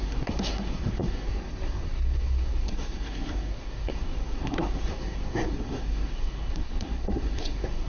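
Computer mouse clicking irregularly, with light desk-handling knocks over a steady low electrical hum; a louder low bump comes about one and a half seconds in.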